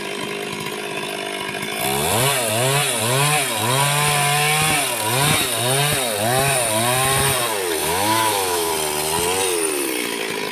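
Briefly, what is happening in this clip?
Stihl chainsaw cutting into a large tree stump, its engine pitch rising and falling continuously as the chain works through the wood.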